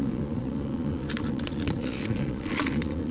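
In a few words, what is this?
fork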